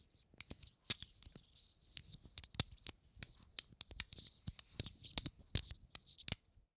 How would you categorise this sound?
Sound effects > Objects / House appliances